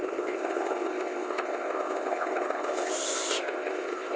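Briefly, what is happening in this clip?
Diesel engines of a JCB backhoe loader and a farm tractor running steadily with a rattling clatter.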